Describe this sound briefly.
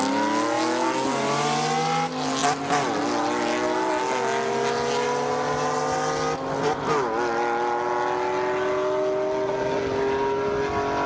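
Lamborghini Diablo SV's V12 with an X-pipe exhaust launching from a standing start in a drag run. The revs climb steeply.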